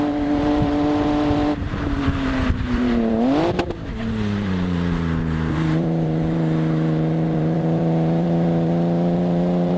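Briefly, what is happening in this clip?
BMW E36 M3's inline-six engine under hard acceleration on a race track, with wind noise over the outside of the car.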